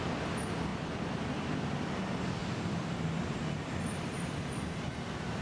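Steady road traffic noise, an even rush with no distinct events.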